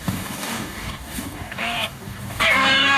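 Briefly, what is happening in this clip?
A waterbird calling.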